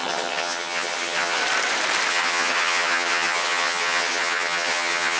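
Large theatre audience applauding with dense clapping, loudest at the start and easing off slowly.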